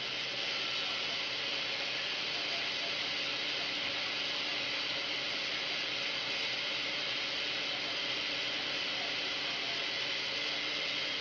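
Extrusion blow molding machine making HDPE water bottles, running steadily: a loud, even hiss with a hum of steady tones underneath and no distinct knocks.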